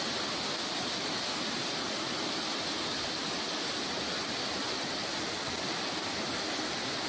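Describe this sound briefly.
Steady rush of river rapids, white water pouring over and around rocks.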